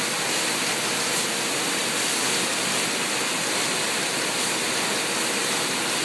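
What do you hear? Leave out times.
Steady, loud rushing noise of factory machinery on a robotic box-handling and roller-conveyor line, with a faint constant hum and a few faint clicks.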